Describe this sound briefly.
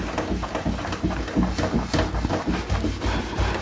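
A cloth rubbing wax over a smooth shellac-finished wooden drawer top in repeated short hand strokes, over a low rumble.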